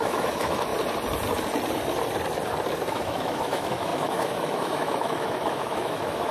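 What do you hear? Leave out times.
A line of plastic toy trucks towed by an RC pickup, rolling over rough concrete.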